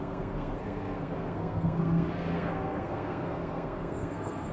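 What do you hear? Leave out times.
Outdoor ambience of distant road traffic: a steady hum.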